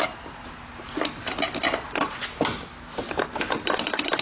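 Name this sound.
transmission parts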